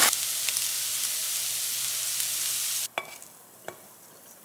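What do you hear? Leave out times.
Cauliflower rice and egg sizzling in a stainless steel frying pan as they are stirred.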